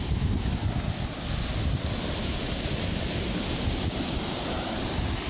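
Ocean surf breaking on a sandy beach, a steady rushing wash of waves at high tide, with wind buffeting the microphone in uneven low rumbles.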